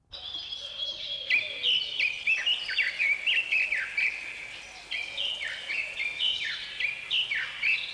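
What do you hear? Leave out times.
Small birds chirping.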